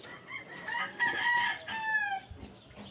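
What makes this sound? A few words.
rooster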